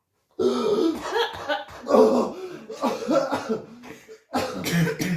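A person coughing and clearing their throat in a series of loud bursts, starting about half a second in after a brief silence.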